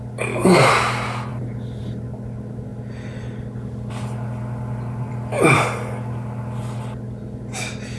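A man's loud, breathy exhales of effort while doing sit-ups, two of them about five seconds apart, each falling in pitch, with quieter breaths between. A steady low hum runs underneath.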